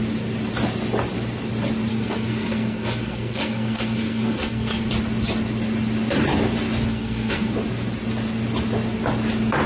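Knife work and handling of a whole salmon on a cutting board: scattered light clicks and scrapes, a heavier thump about six and a half seconds in, and a sharp knock near the end. A steady low hum runs underneath.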